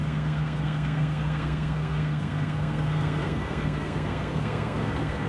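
New Holland combine harvester working in barley, its engine and threshing machinery running under load with a steady, loud drone: a strong low hum with a thin high whine above it.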